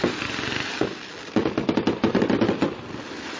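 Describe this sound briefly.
Fireworks going off: quick clusters of sharp bangs and pops from bursting aerial shells, with crackling and hissing between them.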